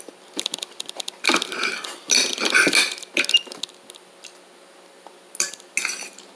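Cutlery scraping and clinking against a plate while eating, heaviest in a busy stretch about one and a half to three seconds in, with two more sharp clinks near the end.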